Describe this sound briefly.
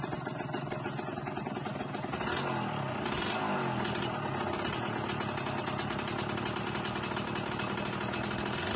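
Yamaha L2 two-stroke single-cylinder engine running through an aftermarket DT-style downpipe exhaust.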